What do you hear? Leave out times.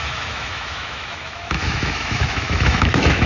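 Fireworks display.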